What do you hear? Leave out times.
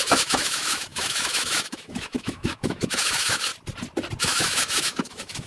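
A wooden screed board scraping over a semi-dry sand-and-cement floor screed in repeated gritty strokes.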